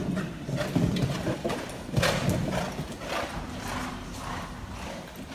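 Horse hoofbeats on the sand footing of a riding arena, a run of short, soft strikes, with one louder, rougher sound about two seconds in.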